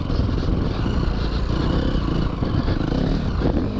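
Dirt bike engine running while the bike is ridden along a motocross track, heard from the rider's camera with a dense rumble; the engine pitch wavers up and down in the second half.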